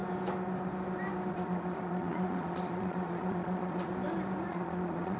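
Steady electrical hum of a JR West 103 series electric train standing at a station, holding one pitch with no acceleration, with faint background sounds over it.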